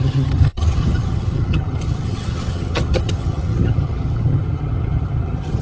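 Car running, heard from inside the cabin: a steady low engine and road rumble that swells briefly past the middle, with a few sharp clicks.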